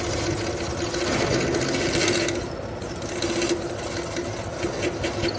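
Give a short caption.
Manual engine lathe running with its chuck spinning.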